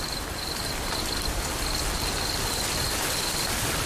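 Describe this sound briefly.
Crickets chirping in a steady high pulsing rhythm over the even hiss of falling rain, with a low rumble underneath.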